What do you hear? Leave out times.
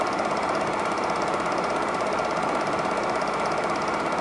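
Super 8 film projector running, a steady, fast mechanical clatter from its film transport.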